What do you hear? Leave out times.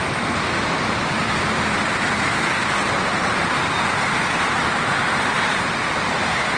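Road traffic on a multi-lane city road: a steady hiss of tyres and engines from cars, vans and trucks.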